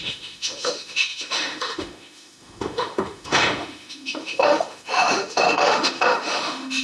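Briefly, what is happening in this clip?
Irregular clinks and clatters of hard objects as a dog noses and pushes into the narrow gap beside a kitchen appliance.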